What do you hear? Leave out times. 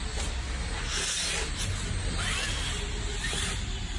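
Scattered light knocks, clicks and rustles over a low steady hum.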